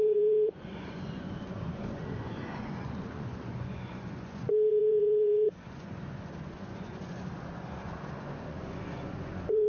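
Phone ringback tone heard through a motorcycle helmet intercom: a steady single-pitched beep about a second long, three times about five seconds apart, meaning the outgoing call is ringing and not yet answered. Engine and road noise from the ride fill the gaps between the beeps.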